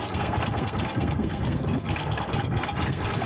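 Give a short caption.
Small fishing boat's engine running steadily at idle or low speed, a dense, even engine noise with a faint steady whine above it.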